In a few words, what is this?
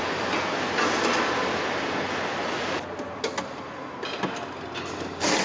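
power wrench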